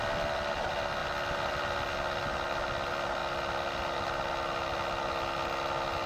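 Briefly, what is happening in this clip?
Motorized bicycle's small engine running under way.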